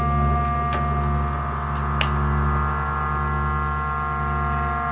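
Drone sound-art piece: a steady low hum with several sustained pure tones held above it, a faint click about a second in and a brief high chirp just after two seconds.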